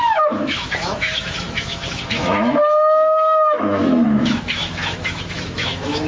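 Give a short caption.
Cows mooing.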